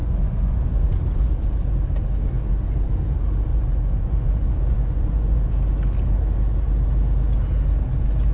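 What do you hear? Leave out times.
Semi-truck's engine and tyres running in a steady low rumble, heard from inside the cab while cruising on a snow-covered highway.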